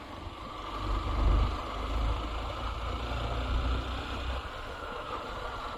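Motorcycle engine running while riding, with wind and road noise on the microphone; the low rumble swells briefly between a half and one and a half seconds in.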